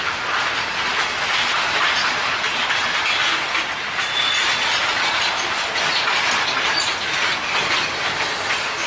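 Norfolk Southern freight train's tank cars and boxcars rolling past, steel wheels rumbling on the rail and clicking over rail joints in an uneven stream, with a few brief high wheel squeaks.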